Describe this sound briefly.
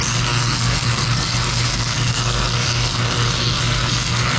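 Submerged arc welder running a weld pass under granular flux: a steady electrical hum with an even hiss over it, unchanging throughout.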